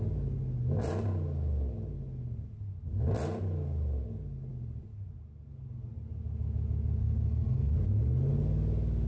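2019 Ram 1500's 5.7-litre Hemi V8 with its muffler cut out, blipped sharply about half a second in and again a few seconds later, dropping back to idle between, then revved up more slowly to a peak near the end.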